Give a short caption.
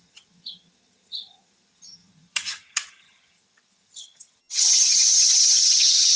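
Cubes of salted fish (jambal roti) sizzling steadily in hot oil in a wok.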